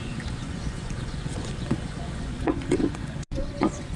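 A clay lid set onto a clay cooking pot: several sharp ceramic knocks between about two and three and a half seconds in, the first the loudest, over a steady low background noise.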